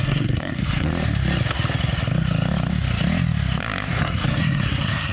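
Dirt bike engine running at low speed with throttle blips as the bike picks its way over loose rocks, with sharp knocks and clatter from the tyres striking the rocks a few times.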